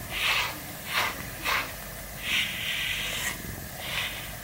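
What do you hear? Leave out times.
Slicker brush with metal pins drawn through a cat's fur.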